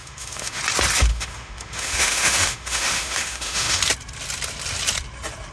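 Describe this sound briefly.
Plastic bags crinkling and rustling as bagged food trays are handled and set down in a car's cargo area.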